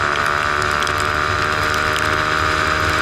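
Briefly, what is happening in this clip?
Dirt bike engine running under way on a wet road, its pitch rising and falling with the throttle.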